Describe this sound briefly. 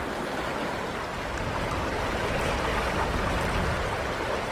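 Shallow creek water rushing over a gravel bed: a steady rushing hiss.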